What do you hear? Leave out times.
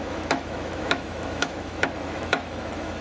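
Rubber mallet knocking repeatedly on a metal wheel hub to seat it on the tractor's axle.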